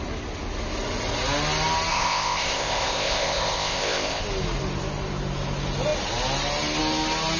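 Vertical band sawmill cutting through a trembesi log. A steady hiss sits over the machine's drone, which rises and falls in pitch over and over, about every second and a half.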